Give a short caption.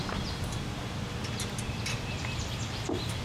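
Outdoor ambience: birds chirping over a steady low rumble.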